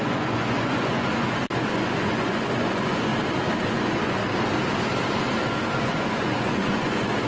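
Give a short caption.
Stationary steam engine running.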